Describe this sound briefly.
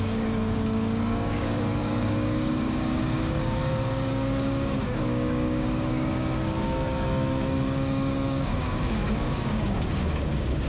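Ford Escort MK2's Cosworth BDG twin-cam four-cylinder rally engine, heard from inside the car, pulling hard through the gears.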